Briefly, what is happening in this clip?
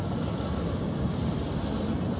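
Freight train of open high-sided wagons rolling steadily past: a continuous rumble of steel wheels on the rails.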